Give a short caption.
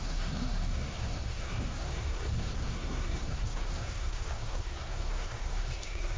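Heavy rain pouring down on a street, with a deep, fluctuating rumble underneath from a pickup truck driving through the downpour.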